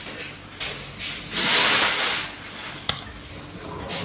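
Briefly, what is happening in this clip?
Soft rustling handling noises.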